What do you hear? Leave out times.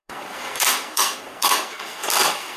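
Clicks and light knocks of tools and parts being handled on a workbench while a steam-generator iron is being repaired: several separate knocks.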